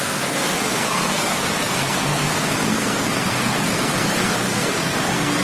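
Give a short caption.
Steady rushing of water falling down a wall fountain into its pool, an even hiss-like wash with no breaks.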